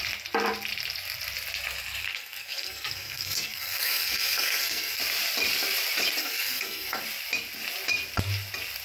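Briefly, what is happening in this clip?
Small onions and mustard seeds sizzling in hot oil in a steel kadai, with a metal spatula scraping and clinking against the pan as they are stirred.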